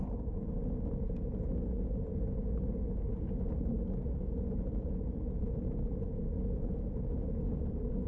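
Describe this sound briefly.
Loud, steady rumble of wind on the camera and 700x40C Maxxis Rambler tubeless tyres rolling over a gravel road, on a gravel bike at speed on a downhill.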